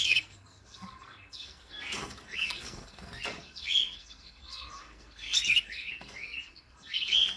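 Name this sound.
canary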